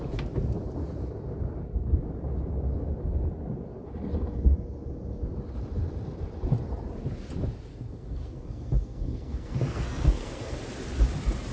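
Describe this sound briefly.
Peco tunnel car wash heard from inside the car: the wash material rubs and slaps against the body, making an uneven low rumble with irregular thumps.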